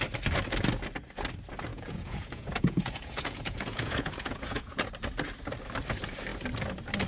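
Large brown paper takeout bag rustling and crinkling steadily as it is handled and food containers are pulled out of it.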